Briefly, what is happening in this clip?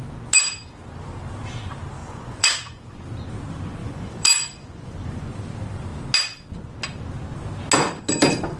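A hammer striking a steel drift punch to drive a mower deck spindle shaft out of its housing.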